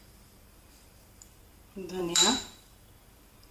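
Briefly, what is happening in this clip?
Metal spoon clinking against a glass mixing bowl and a small ceramic bowl as ingredients are spooned in and stirred.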